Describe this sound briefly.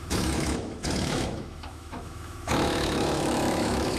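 Pneumatic cutting tool cutting out the rusted sheet-metal cab floor of a 1976 Chevrolet C10 pickup.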